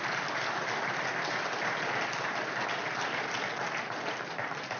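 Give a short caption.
An audience applauding.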